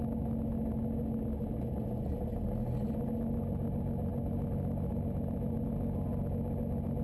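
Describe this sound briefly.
Slingsby T-67 Firefly's piston engine and propeller running steadily at low taxi power, heard from inside the cockpit, with an even pitch and no revving.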